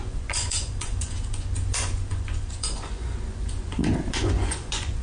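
Scattered light metallic clicks and clinks from a Seb NEO X front rifle rest's metal parts as its levers and fittings are repositioned by hand, with one sharper click about two seconds in, over a steady low hum.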